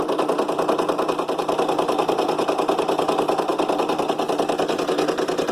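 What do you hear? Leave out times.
Brother PE770 embroidery machine stitching a zigzag border: a steady, rapid run of needle strokes.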